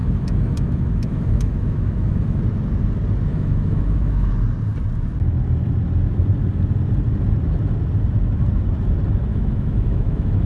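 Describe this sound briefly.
Car engine and road noise heard from inside the cabin.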